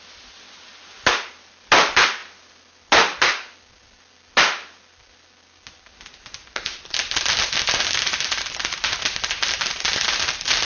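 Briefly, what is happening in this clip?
Firecrackers going off on a toy stagecoach.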